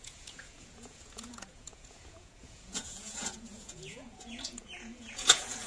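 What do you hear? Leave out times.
Hands sloshing and rinsing vegetables in a steel bowl of water.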